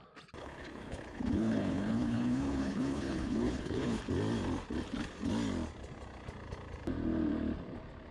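Beta 250 two-stroke enduro motorcycle engine being ridden hard, revving up and down again and again as the throttle is opened and closed. It picks up about a second in, eases off around six seconds, then revs again.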